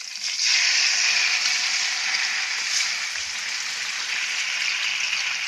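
Tomato paste poured into hot oil with green chillies in a wok, sizzling. The sizzle swells suddenly about half a second in as the paste meets the oil, then runs steadily, easing a little.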